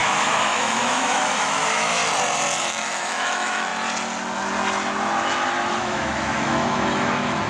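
Two cars, a white sedan and a red station wagon, launching off the drag-strip start line and accelerating hard down the track, side by side. Their engine notes climb and fall back at each gear change, about two and a half seconds in and again near the end.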